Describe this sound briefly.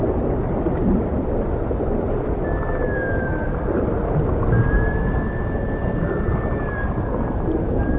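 Underwater cetacean calls.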